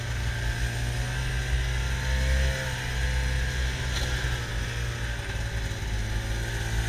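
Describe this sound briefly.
Snowmobile engine running under way on a trail.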